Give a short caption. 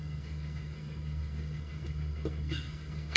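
A spatula working in a nonstick frying pan as a pancake is turned and lifted out, with a few sharp knocks and clinks of utensil on pan and bowl, over a steady low hum.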